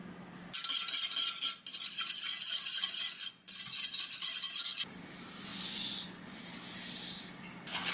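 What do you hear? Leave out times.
A run of kitchen handling sounds during baking prep, in separate short stretches: a foil butter wrapper crinkling, eggs cracked into a glass cup, clinks and knocks of steel and glass bowls and utensils, and flour shaken through a mesh sieve.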